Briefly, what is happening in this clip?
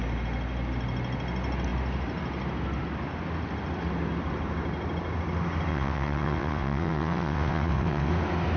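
City street traffic.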